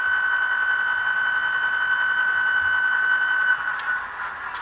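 HO scale SD40-2 model locomotive's onboard sound system playing an EMD diesel idling with a steady high whine, which cuts off near the end as the engine is shut down. Slowly falling tones follow, with two sharp ticks.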